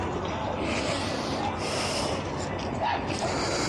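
A person breathing in and out close to the microphone, soft hissy breaths roughly once a second, over low outdoor background noise with a brief distant voice about three seconds in.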